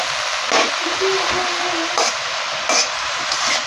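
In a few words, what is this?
stir-frying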